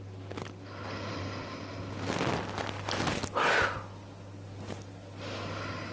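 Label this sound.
breathing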